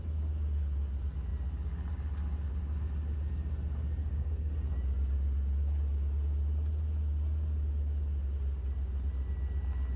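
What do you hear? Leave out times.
Off-road vehicle's engine running at low speed, a loud, steady low drone heard from inside its cab.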